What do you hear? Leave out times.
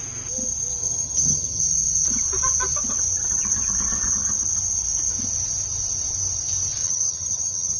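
A steady, high-pitched insect chorus runs throughout.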